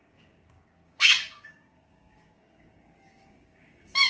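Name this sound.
dog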